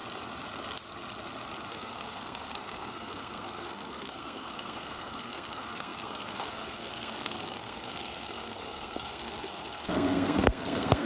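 Potato cubes frying in an onion-tomato masala in a steel pan, a steady sizzling hiss. Near the end it grows louder and fuller, with a knock.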